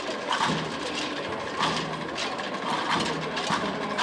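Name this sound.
procession float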